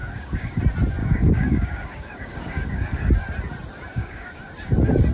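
Wind buffeting the microphone in uneven gusts, strongest near the start and again near the end, over a distant flock of geese honking faintly and continuously.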